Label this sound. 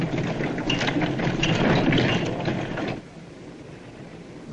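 car engine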